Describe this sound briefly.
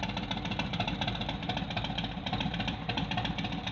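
Harley-Davidson Sport Glide (FLSB) V-twin running through TAB Performance slip-on mufflers.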